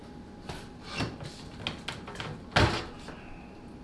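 Claw hammer knocking and prying at stacked plywood sheets, pulling the nail that held them together: a few sharp wooden knocks with some rubbing, the loudest nearly three seconds in.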